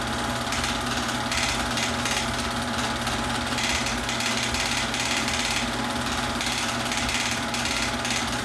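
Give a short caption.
Super 8 film projector running with a steady mechanical whir.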